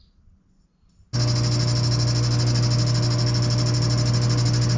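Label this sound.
lathe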